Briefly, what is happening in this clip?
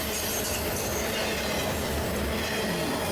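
Freight cars rolling past at close range, wheels rumbling on the rail with repeated high-pitched wheel squeal.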